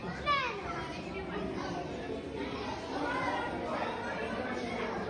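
Excited children's voices shouting and chattering, with two shrill, high-pitched squeals that fall in pitch, one right at the start and one about half a second in.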